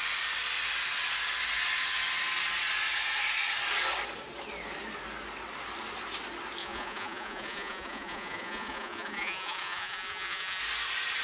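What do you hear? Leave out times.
Red DYK electric drill running while dunked in a bucket of water, its motor noise mixed with churning and splashing water.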